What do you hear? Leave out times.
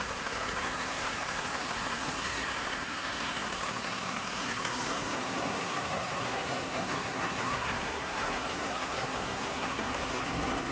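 Heavy vehicle engines, a bus and a truck, running and passing close by, with people's voices talking over them throughout.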